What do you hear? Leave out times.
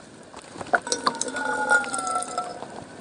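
A backpacking gas stove being fitted to a butane canister: small clicks and a faint squeak.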